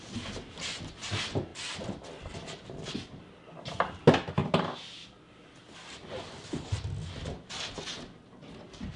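Rustling and shuffling of a person moving about and pushing through a hanging cloth curtain, with a couple of sharp knocks about three and a half seconds in.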